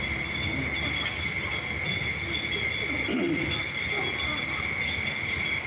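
Steady high-pitched chorus of night insects, two unbroken shrill tones. About three seconds in, a brief falling vocal sound.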